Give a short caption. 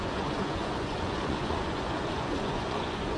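River water running with a steady, even rush.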